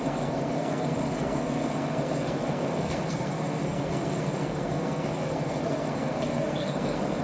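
Steady low mechanical hum, even in level throughout, with a faint short high-pitched chirp near the end.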